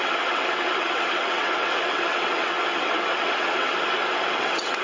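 Steady airliner cabin noise from the running jet engines and air system, an even rushing sound with a faint steady tone in it, and one brief click about four and a half seconds in.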